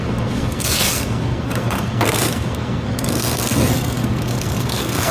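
Strapping tape being pulled off its roll in several rasping rips and pressed across an aircraft engine cowling to pull its edges together, the longest rip about three seconds in.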